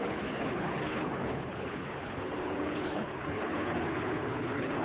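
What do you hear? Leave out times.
Jet airliner engines running loud and steady.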